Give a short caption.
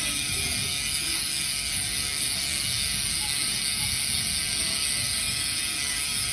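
Tattoo machine buzzing steadily while its needle runs along the line work of script lettering in the skin.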